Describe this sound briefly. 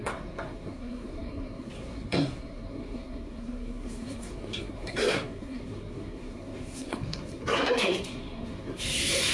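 Stainless steel pots, pans and lids clanking now and then as a small child handles them on a tiled floor.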